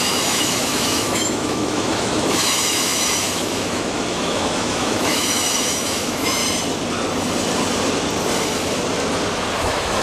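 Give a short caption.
Freight train's loaded covered hopper wagons rolling through a curve. Their steel wheels squeal high against the rails in repeated spells over a steady rolling rumble.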